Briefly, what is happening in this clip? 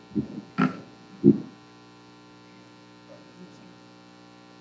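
Low, steady mains hum.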